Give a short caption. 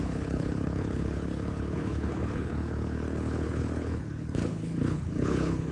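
Suzuki RM250 two-stroke dirt bike engine running.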